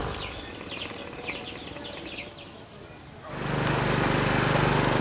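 Birds chirping in short, quick falling calls over a quiet background. About three and a half seconds in, the steady hum of a small step-through motorbike engine comes in and slowly grows louder.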